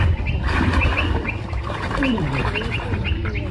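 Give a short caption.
Water splashing and sloshing as a bamboo plunge-basket fish trap is pushed down into a muddy pond and swung about by a person wading through it, with a few sharper splashes. Small birds chirp in quick repeated calls throughout.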